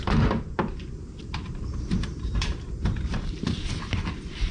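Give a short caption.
Plastic push-tab fasteners being pried out of a car's plastic wheel-well liner: irregular clicks, snaps and knocks of plastic and tool.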